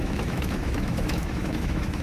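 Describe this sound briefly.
Steady rain ambience on a city street: a constant wash of rainfall with a low rumble underneath and scattered ticks of individual drops.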